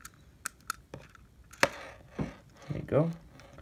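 Small sharp clicks and taps of a clear plastic Digivice toy being handled and pried at while its battery cover is taken off, the loudest click a little under two seconds in.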